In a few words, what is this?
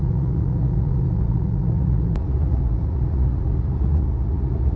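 car engine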